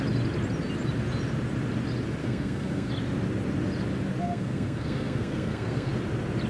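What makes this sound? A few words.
ambience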